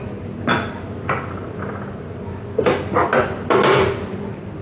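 Plates and bowls knocking and clinking as they are handled: two single clinks, then a quick run of knocks about three to four seconds in, the last the loudest.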